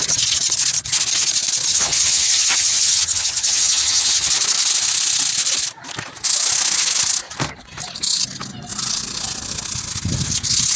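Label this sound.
hand sanding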